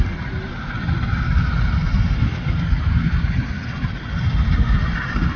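Wind buffeting the microphone over a distant vehicle rumble from a steam locomotive approaching under power, with traffic on the nearby highway.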